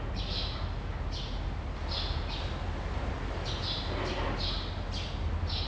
尖山村, Huxi Township - In the gazebo
In the gazebo, Construction, Birds singing
Zoom H2n MS +XY